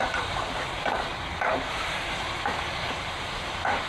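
Fish pieces and garlic frying in oil in a metal pot with a steady sizzle, while a metal spatula stirs them, clinking and scraping against the pot about five times.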